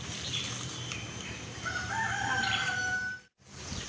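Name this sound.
rooster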